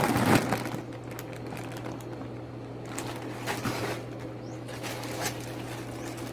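Plastic shipping pouch and its wrapping crinkling and rustling in the hands as the parcel is handled and opened, loudest in the first second, then in short scattered rustles. A steady low hum runs underneath.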